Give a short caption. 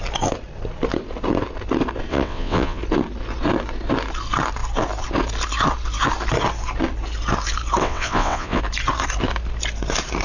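Thin balloon ice being bitten and chewed: a dense, continuous run of crisp cracks and crunches as the ice shell breaks between the teeth.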